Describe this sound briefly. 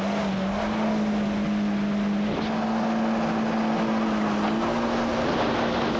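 Yamaha GP1800R SVHO jet ski's supercharged four-cylinder engine running at steady throttle under way, over a steady rush of wind and water.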